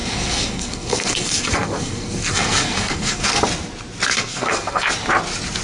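A hardcover picture book being handled and its pages turned: scattered soft rustles of paper with a few sharper clicks and taps.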